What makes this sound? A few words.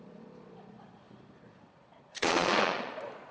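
revolver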